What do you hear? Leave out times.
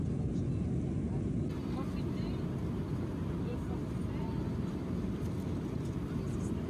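Airliner cabin noise in a run of short clips: a steady rush of jet engines and airflow.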